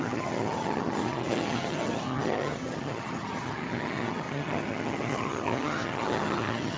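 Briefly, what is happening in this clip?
Several sidecar motocross outfits racing, their engines revving hard and dropping back as they accelerate, jump and corner, the pitch rising and falling continuously with overlapping engines.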